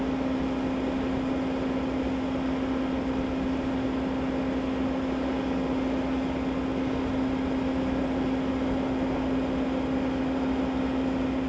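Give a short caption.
Steady mechanical hum at a constant pitch over a broad hiss, unchanging throughout, like a machine running at a fixed speed.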